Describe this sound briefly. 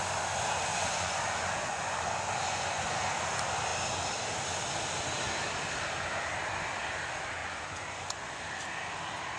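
Jet engines of a Thomson Boeing 737 at low power as it moves along close by: a steady rushing whine that slowly swells and eases.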